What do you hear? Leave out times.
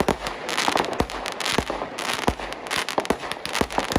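Many fireworks and firecrackers going off at once.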